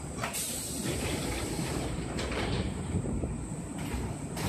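Sliding passenger doors of a Kintetsu commuter car opening, with a sudden hiss about half a second in and a few clunks after it, over the steady low hum of the standing train.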